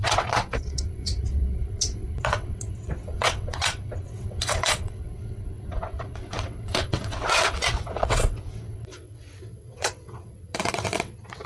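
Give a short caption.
Small plastic stationery items clicking and tapping as they are set into a hard plastic pencil box, scattered sharp clicks with pauses between.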